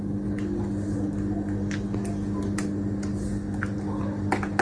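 A gloved hand mixing thin rice-flour batter in a glass bowl: scattered small clicks and ticks, with a couple of sharper ones near the end, over a steady low hum.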